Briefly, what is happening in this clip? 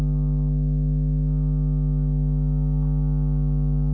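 Steady electrical mains hum with a buzzy stack of overtones, unchanging throughout.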